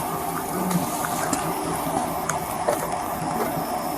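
Steady, even background hiss with no distinct events, only a few faint ticks.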